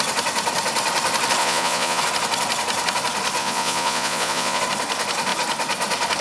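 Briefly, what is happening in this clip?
Third-scale Case steam traction engine running under way with a fast, even rhythm of exhaust beats. Its governor can be heard lifting and carrying the load as the engine drives.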